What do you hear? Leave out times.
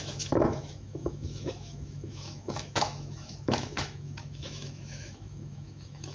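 A deck of reading cards being shuffled by hand over a cloth-covered table: soft sliding and flicking of cards with scattered clicks. A few sharper knocks stand out.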